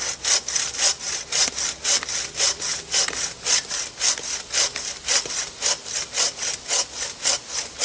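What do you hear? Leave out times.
Hand saw cutting through a fallen birch trunk.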